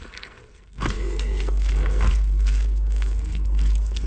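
A metal spoon and fork tossing a wet papaya salad on a steel tray, close to the microphone. From about a second in there is wet squelching, with clicks and scrapes of the utensils over a low rumble.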